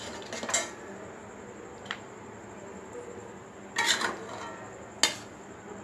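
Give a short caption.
Spatula knocking and scraping against a metal kadai and a ceramic plate as fish pieces are lifted out of the gravy: about five separate clinks and scrapes.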